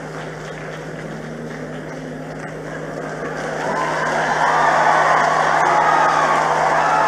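Audience applause that builds up about halfway through and then holds at its loudest, over a steady low hum.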